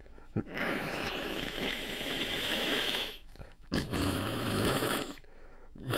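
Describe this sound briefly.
A person breathing hard through a sneezing fit: a run of long, noisy, breathy gasps and exhales that come one after another.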